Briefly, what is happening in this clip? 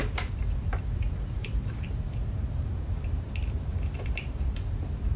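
Sparse, irregular small clicks and taps of a screwdriver and stiff wire ends working a thermostat's screw terminal block as cables are fastened in, over a low steady rumble.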